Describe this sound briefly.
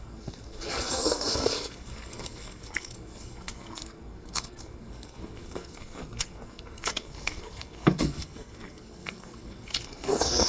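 Close-up eating: wet chewing and smacking as braised pork rib meat is torn from the bone and eaten by hand in plastic gloves. Many short clicks.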